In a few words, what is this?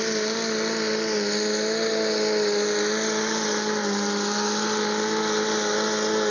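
tractor engine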